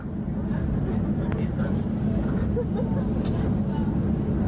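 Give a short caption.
Cabin noise of a Boeing 737-800 taxiing: a steady hum from its CFM56 jet engines at taxi power, with frequent small clicks and rattles from the cabin as the wheels roll over the taxiway.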